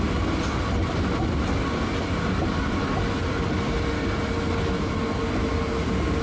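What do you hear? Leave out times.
Running sound inside an Osaka Monorail 1000 series car with field chopper control: a steady rumble of the rubber-tyred bogies on the track beam under even whining tones from the traction equipment.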